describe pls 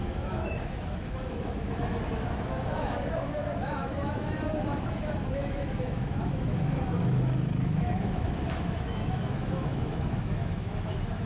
Soundscapes > Urban
Loud India (Arati) Uttaranchal India Rishikesh Gita Bhavan Ashram
Sound recorded in India where I explore the loudness produced by human activity, machines and environments in relation with society, religion and traditional culture.